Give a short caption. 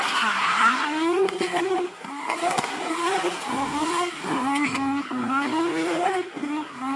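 Supercharged BMW E36 M3's straight-six engine revving hard during a burnout, its rear tyres spinning and squealing in continuous skidding.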